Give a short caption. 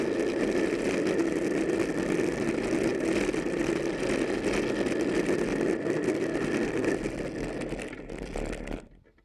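A drift trike rolling fast downhill on asphalt: its hard plastic rear wheels make a loud, steady rolling roar that stays unbroken for the whole run.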